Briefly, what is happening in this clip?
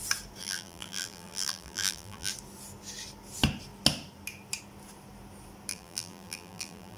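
Searchlight torch head being screwed by hand onto its body: the threads rasp and click in short strokes as it turns.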